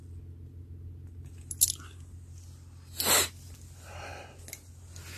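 Handling noise from a phone moved through tomato plants: a few sharp clicks, one loud crunch a little past halfway, then softer rustling of leaves, over a steady low hum.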